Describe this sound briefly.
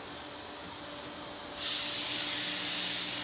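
Montana Crystal Rock ski-grinding machine doing its wet stone pre-grind: a steady machine hum.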